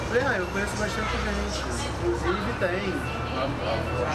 Ingá, Niterói - Rio de Janeiro, Brazil - Glauber's Bar
End of meeting in the Glauber's bar.
- Boa Viagem, Niterói - Rio de Janeiro, Brazil, 5 November 2012, ~18:00